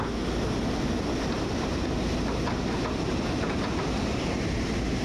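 Ocean surf breaking on a beach, with wind buffeting the microphone: a steady rushing noise. The sound cuts out for a moment near the end.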